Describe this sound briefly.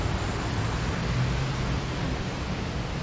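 Steady noise of passing road traffic.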